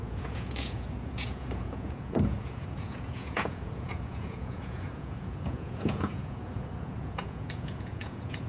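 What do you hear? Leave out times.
Small metal clicks, taps and scraping as a space heater's small fan motor is handled and taken apart with hand tools.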